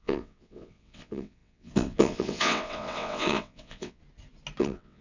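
Handling noise of string being threaded through an aluminium box-tube slide: scattered light clicks and taps, with a stretch of rustling and scraping from about two seconds in that ends about a second and a half later.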